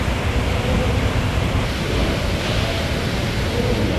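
Steady, loud rushing noise of workshop background, with a faint hum that comes and goes.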